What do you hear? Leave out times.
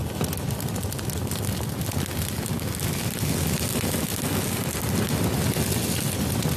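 Wood fire crackling in a steel mesh-screened fire pit, with irregular sharp pops.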